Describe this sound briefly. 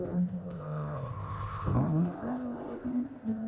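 Drift cars' engines revving up and down over and over as they slide, with tyre squeal during the drifts.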